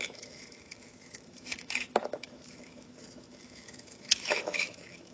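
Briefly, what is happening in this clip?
A snap-off utility knife blade cutting into a glitter-coated bar of soap.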